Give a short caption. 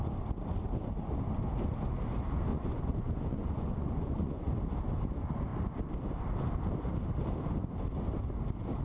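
Steady, loud rush of wind and road noise from a car driving at highway speed, heard through a camera mounted outside on the hood, with the wind buffeting the microphone.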